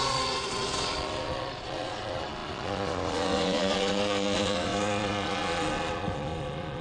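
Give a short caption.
Motorcycle engines running and being revved, with people talking over them.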